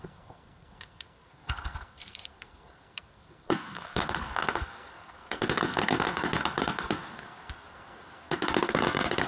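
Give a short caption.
Aerial fireworks shells bursting.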